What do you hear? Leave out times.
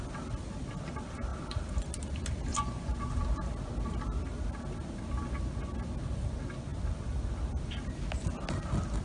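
Used engine oil pouring in a steady stream from the oil pan's drain hole into a milk pail, heard as a faint soft splashing.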